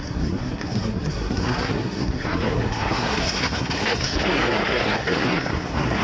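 Heavy wind rushing over the microphone at downhill skiing speed, with skis hissing and scraping over firm groomed snow, louder in the middle of the run.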